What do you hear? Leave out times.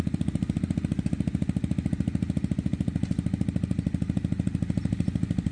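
A Honda CBR250R single-cylinder engine in a small pit bike runs steadily and loud at close range.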